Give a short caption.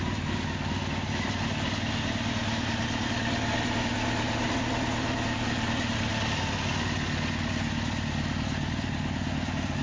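Honda CBR954RR Fireblade's 954 cc inline-four idling steadily through an aftermarket twin-outlet slip-on silencer.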